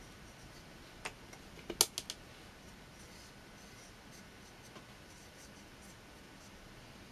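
Paintbrush stroking wet watercolour paint across paper, a faint scratchy brushing. A sharp click about a second in and a quick run of four louder clicks about two seconds in.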